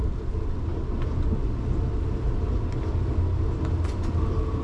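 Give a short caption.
Light-rail tram running on its track: a steady rumble of wheels on rail, with the traction motor whine falling slowly in pitch as the tram slows, and a few sharp clicks.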